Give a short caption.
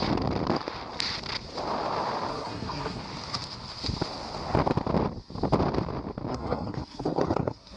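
Wind rushing and buffeting over the microphone in irregular gusts, with frequent sudden loud swells, during a fast descent under a paraglider's deployed reserve parachute.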